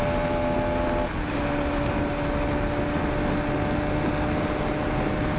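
Bajaj Pulsar NS200's single-cylinder engine running steadily under way, with heavy wind noise on the microphone. About a second in, the engine note breaks briefly and settles a little lower, like an upshift.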